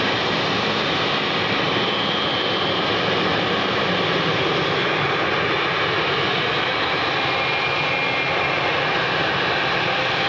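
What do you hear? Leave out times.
Boeing 777's twin jet engines running at low thrust as the airliner taxis onto the runway and lines up: a steady jet rumble with a thin whine on top.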